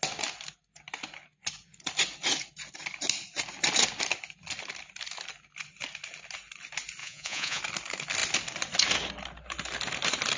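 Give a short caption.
Paper delivery bag crinkling and rustling as it is cut open and unpacked.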